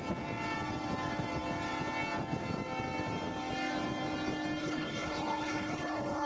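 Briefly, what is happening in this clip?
Ships' horns of a fleet of beam trawlers sounding together in protest, many steady horn notes at different pitches overlapping in a continuous chord.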